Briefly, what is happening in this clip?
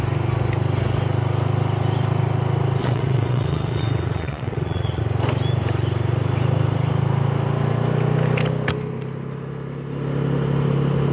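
Dafra Laser 150 scooter's single-cylinder engine running under way, with wind rushing past.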